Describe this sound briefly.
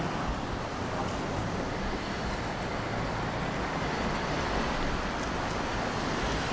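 Road traffic moving steadily past the crossing, with vehicles rumbling by one after another.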